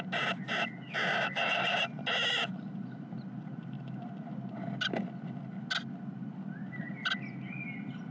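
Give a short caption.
Great tits in a nest box.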